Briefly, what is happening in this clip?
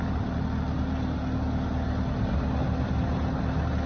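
Kubota SVL97-2 compact track loader's diesel engine running steadily under load as it pushes dirt and rock.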